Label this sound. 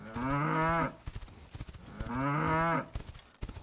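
cow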